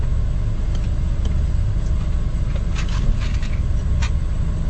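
Steady low rumble of a vehicle driving on an unpaved dirt road, heard from inside the cabin, with a few short clicks about three to four seconds in.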